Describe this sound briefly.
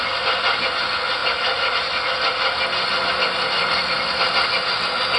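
HO-scale model locomotive's sound system playing a steady engine sound.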